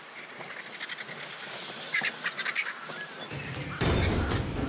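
A crowd of griffon vultures squabbling over a carcass, with harsh croaking and hissing calls bunched about two seconds in. Near the end the sound turns suddenly louder and rougher, with a low rumble underneath.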